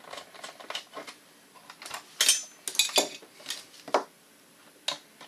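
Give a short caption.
Irregular sharp metal clicks and clinks from a screwdriver and the sheet-metal parts and screws of a partly dismantled slide projector being handled.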